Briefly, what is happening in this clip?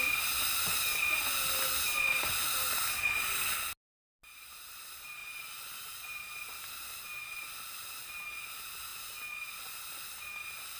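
Rainforest insect chorus.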